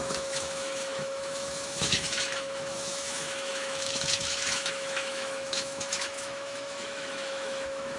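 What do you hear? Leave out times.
Upright vacuum cleaner running with a steady whine over a rushing hiss as it is pushed across a shag rug, with scattered sharp crackles and rattles of crunchy debris being sucked up.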